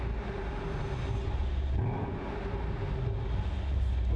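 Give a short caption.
Mercedes-AMG S63 Coupé's twin-turbo V8 running, a steady low exhaust rumble.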